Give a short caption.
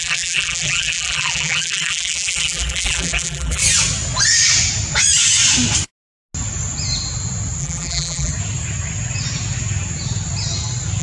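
Baby macaque screaming and crying in two loud bouts of high, wavering squeals as its mother keeps it from nursing, over a steady high-pitched insect drone.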